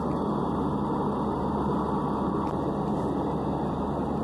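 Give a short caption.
Crawler combine harvester's diesel engine running steadily under load as the machine creeps up steel loading ramps onto a truck.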